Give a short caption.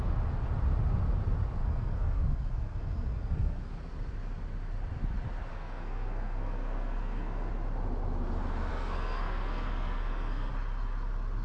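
Road and wind noise from a moving vehicle, a rumbling, buffeting rush.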